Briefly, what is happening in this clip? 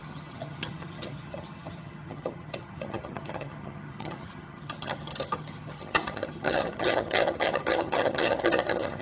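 Hand tools working the bolts of a metal engine cover.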